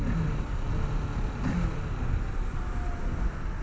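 A 2023 Kawasaki Ninja 650 being ridden: a steady, loud low rumble of its parallel-twin engine mixed with wind and road noise.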